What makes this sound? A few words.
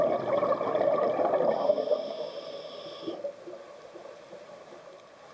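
scuba bubbles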